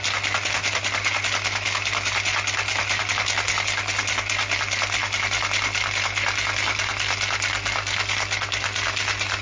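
Ice cubes rattling hard inside a metal cocktail shaker in a fast, steady shake that runs without a break. The ice is churning an espresso martini mix of espresso, vodka and coffee liqueur, shaken long to build froth.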